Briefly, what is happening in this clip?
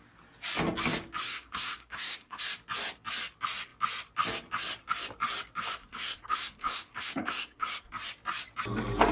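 Nylon brush scrubbing plastic cordless-drill housing halves under a running stream of cleaning fluid in a parts washer: brisk, uneven scrubbing strokes over a steady splash. Earlier there is a short aerosol spray hiss.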